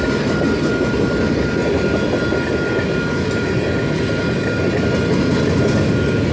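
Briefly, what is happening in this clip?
Level-crossing warning bell ringing steadily.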